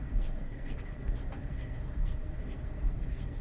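Pen writing on paper: faint, scattered scratching strokes as numbers are written out by hand.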